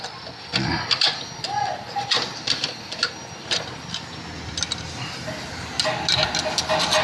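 Irregular light clicks and knocks of a Suzuki Alto 800's throttle body and its fittings being handled as it is lifted off the engine.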